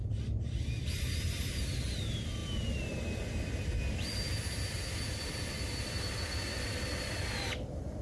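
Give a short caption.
Power drill driven into the wooden fence rail: a few short bursts.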